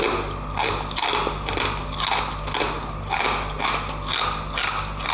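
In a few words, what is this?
chewing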